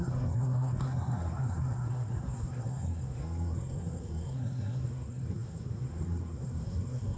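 Insects chirring in a steady high, even tone over a low steady hum.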